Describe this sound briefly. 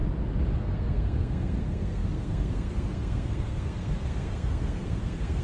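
Susquehanna River floodwater rushing over the Holtwood Dam spillway near peak flow: a steady, heavy rush of falling water.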